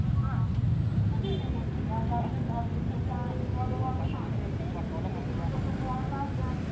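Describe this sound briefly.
Steady low rumble of dense, slow road traffic: motorcycle and car engines idling and creeping through a checkpoint queue.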